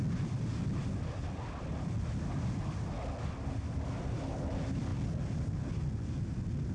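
Wind buffeting the microphone: a steady low rumble with no separate events.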